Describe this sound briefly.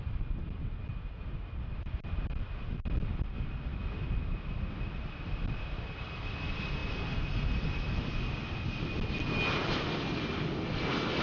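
Airliner engines passing close.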